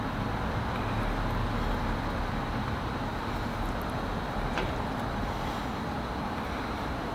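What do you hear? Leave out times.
Steady outdoor background noise, mostly a low rumble.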